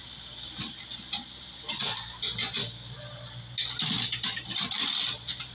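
Backhoe's diesel engine running steadily, with two bursts of louder noise about one and a half seconds in and again about three and a half seconds in.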